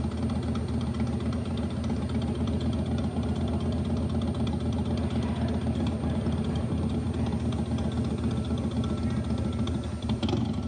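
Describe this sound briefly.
A themed ride bike's onboard speakers play a steady idling motorcycle-engine rumble.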